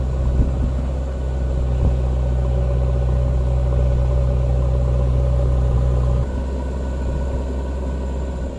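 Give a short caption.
Diesel engine of a JCB 3DX backhoe loader running at a steady speed, a loud, even low hum.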